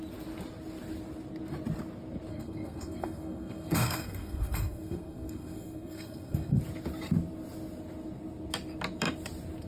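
Goods being handled and set down on a wooden shop counter: one loud knock about four seconds in, then a few lighter knocks and sharp clicks, over a steady low hum.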